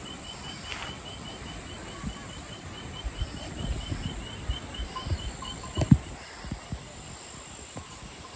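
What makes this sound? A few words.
insect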